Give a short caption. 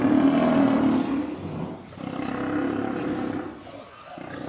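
Lions growling in about five long, rough bouts during a fight, as several lionesses pin down a male lion.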